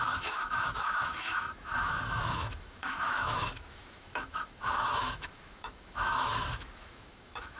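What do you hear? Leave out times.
A high-carbon steel knife blade being stroked by hand along a sharpening stone, honing the edge.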